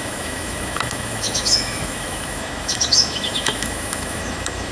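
Birds chirping in short bursts against a thin, steady, high insect whine and faint outdoor background noise. A sharp click about a second in and a smaller one near the end.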